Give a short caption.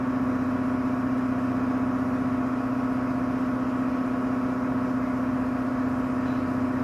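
Steady hum of a machine or appliance, with one strong low tone, unchanging in pitch and level. A few faint clicks sound over it.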